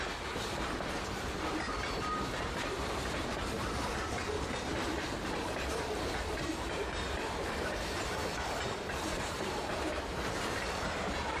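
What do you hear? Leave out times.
Freight cars (gondolas, boxcars and covered hoppers) rolling steadily past, the steel wheels running on the rails with a continuous clickety-clack.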